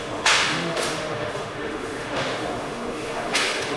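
Carom billiard balls rolling after a three-cushion shot, with a sharp click about half a second in and fainter knocks near the middle and just before the end as they strike each other and the cushions.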